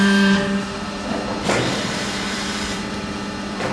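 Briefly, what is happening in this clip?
Herber CNC tube bending machine running: a steady hum with whining tones that swells louder in stretches as it works.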